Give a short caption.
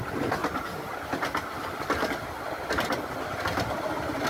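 15-inch-gauge steam railway carriage running along the line: a steady rumble with a scatter of clicks from the wheels on the track.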